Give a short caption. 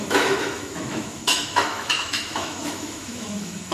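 Irregular knocks and clatters of hard objects being handled.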